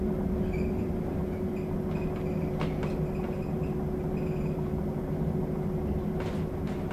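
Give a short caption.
Cabin noise inside a VDL Citea SLE-129 Electric battery bus on the move: a steady low rumble of tyres and road with a constant hum, and a few faint rattles. There is no combustion engine sound.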